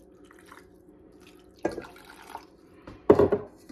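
Water poured from a glass measuring cup into a multi-cooker's inner pot over raw pork steaks, splashing in two short pours, the second louder.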